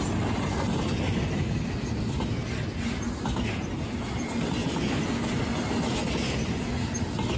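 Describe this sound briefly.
Double-stack intermodal freight train's well cars rolling past close by.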